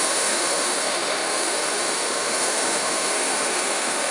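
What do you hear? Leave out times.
Steady hiss from an electric train standing at the platform.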